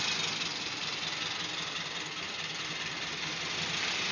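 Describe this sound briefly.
An old car's engine running as the car drives up toward the listener.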